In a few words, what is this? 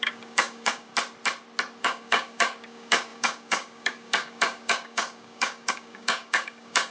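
hammer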